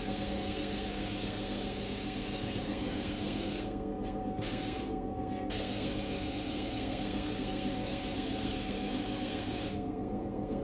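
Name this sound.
spray gun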